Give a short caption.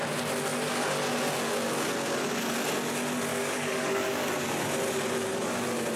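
Several Super Street dirt-track race cars' V8 engines running hard together around the oval, loud and continuous, their pitch rising and falling as the cars come through the corners and down the straights.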